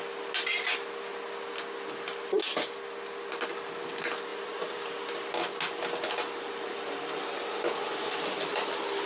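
Scattered light clicks and taps of small screws and a screwdriver being worked around the aluminium frame of a MacBook Pro's LCD panel as its retaining screws are taken out, with a couple of sharper clicks, one a little under three seconds in and one about halfway. A faint steady hum runs underneath.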